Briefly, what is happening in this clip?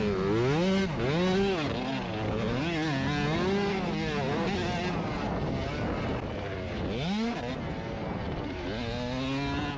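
Husqvarna TC65 two-stroke dirt bike engine at race pace, heard from on the bike, its pitch climbing and falling again and again as the throttle is worked through the gears.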